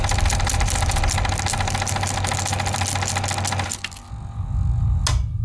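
Old film projector running: a fast, even clatter of clicks, about seven a second, over a steady tone and a low hum. The clatter stops about three and a half seconds in, and a single sharp click follows near the end over the low hum.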